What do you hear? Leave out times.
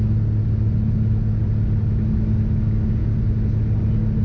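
Piston engine and propeller of a single-engine light aircraft heard from inside the cabin in flight: a loud, steady drone that holds one pitch throughout.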